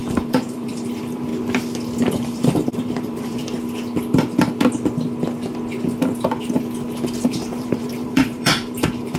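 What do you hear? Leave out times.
Potato and eggplant slices being laid by hand into a black roasting pan: scattered soft taps and clicks, many of them at irregular intervals, over a steady low hum.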